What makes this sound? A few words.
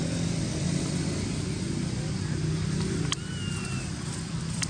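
vehicle engine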